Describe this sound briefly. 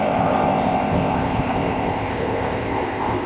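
Tobu 20050 series subway train pulling out of the station.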